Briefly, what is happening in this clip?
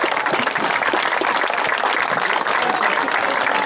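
Spectators clapping and applauding steadily at a football match, a dense patter of many hands.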